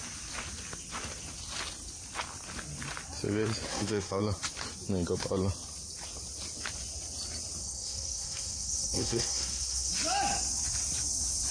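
Footsteps crunching along a dirt path, evenly spaced, over a steady high-pitched insect chorus that grows a little toward the end. A few short spoken words come in about halfway through.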